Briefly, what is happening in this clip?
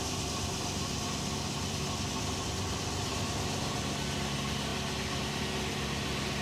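Circular sawmill running steadily under engine power, its large head saw blade cutting through an ash log.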